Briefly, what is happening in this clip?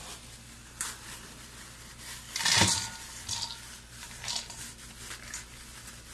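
Chilled cooked rice being crumbled by hand and dropped into a stainless steel bowl: irregular soft rustling.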